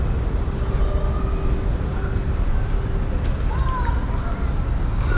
Poznan, Soobieskiego housing estate - eveing ambience
(binaural) evening summer ambience around huge appartment buidlings. cicadas drone togheter with air conditioners and fans. someone is having wild sex. parents putting their kids to sleep, kids protesting. here and there man talking to each other sitting on the bench and having a beer. fright train hauling a few hundred meters from here.